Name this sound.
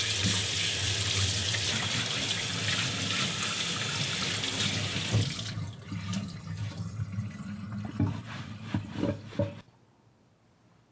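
water tap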